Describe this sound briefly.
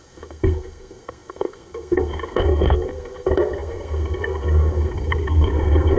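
Bicycle with knobbly cyclocross tyres rolling over rough tarmac, picked up by a camera mounted on the bike: a few separate knocks as it gets going.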